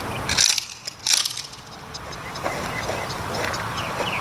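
Two sharp, loud cracks less than a second apart, in the first second and a half, followed by a much quieter background.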